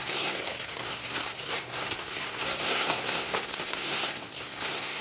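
Clear plastic gift wrapping crinkling and rustling continuously as a present is handled and pulled out of a paper gift bag.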